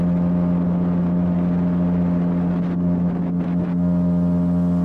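Outboard motor pushing an inflatable boat along at a steady cruising speed: a loud, even hum that holds one pitch throughout.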